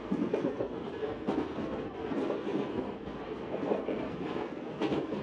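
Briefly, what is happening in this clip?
Meitetsu 4000 series electric train running at speed, heard from inside the car: a steady rumble of wheels on rail with a constant hum and frequent clicks from the rails.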